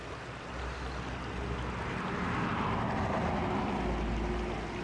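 Steady rush of flowing creek water mixed with wind buffeting the microphone, swelling to its loudest about three seconds in and then easing.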